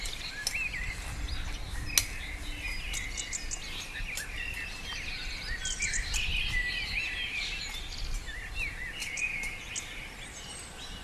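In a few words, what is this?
birds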